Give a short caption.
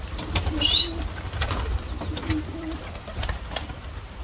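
English Tippler pigeons cooing over and over in short low phrases. A few short high chirps and several sharp knocks come in between.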